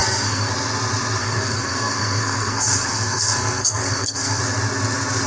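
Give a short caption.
Chopsticks and a metal turner clicking, knocking and scraping against a stainless steel saucepan while stir-frying noodles and vegetables, in scattered sharp knocks over a steady low hum.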